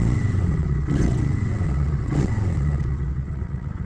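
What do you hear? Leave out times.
Kawasaki Vulcan 900 Classic's V-twin engine running as the motorcycle is ridden, its pitch rising and falling again and again with the throttle and gear changes.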